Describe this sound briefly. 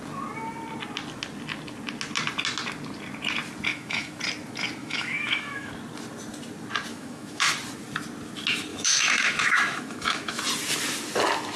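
A cat gives several short meows. Between them, plastic bottle caps click and scrape on the floor as they are shuffled by hand.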